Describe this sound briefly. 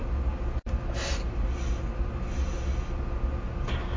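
A few soft, breathy puffs as a person draws air through a Yocan Dive electric nectar collector while its heated tip sits in concentrate.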